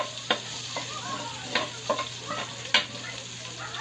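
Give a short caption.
Metal spatula stirring and clinking against a metal wok, with sharp clinks scattered throughout, while onion, ginger and chili sizzle in the leftover fish-frying oil.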